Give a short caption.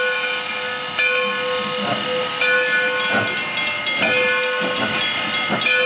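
Black River and Western steam locomotive No. 60 hissing steam continuously.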